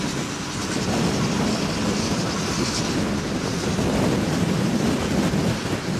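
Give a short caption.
Vehicle road noise at speed: engines running steadily under a rush of wind and tyre noise, swelling and easing in level.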